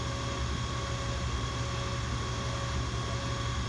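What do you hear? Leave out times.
Fire engine's engine running steadily at close range, a low rumble with a thin steady whine above it.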